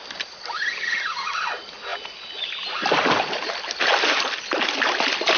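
Water splashing and sloshing in repeated bursts over the last three seconds, after a short squeak that rises and falls about half a second in.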